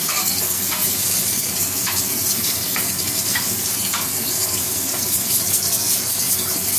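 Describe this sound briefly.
Vegetable pieces frying in hot oil in a metal kadai, a steady sizzle, with short clicks of the spatula stirring against the pan now and then.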